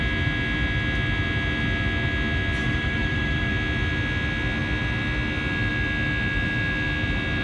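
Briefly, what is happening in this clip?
Airbus A320 jet engines heard in the cabin during the climb after takeoff: a steady drone with a low rumble and many held tones above it, the engines' buzz.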